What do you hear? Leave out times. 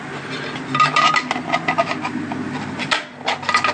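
Aluminium enclosure panels sliding together along their groove and key: metal scraping and light clinking.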